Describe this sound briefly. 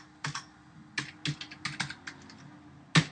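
Typing on a computer keyboard.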